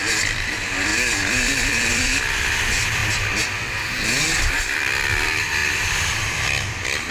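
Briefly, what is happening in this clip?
Motocross bike's engine heard from onboard during a race, revving up and down again and again through the gears as the throttle is worked.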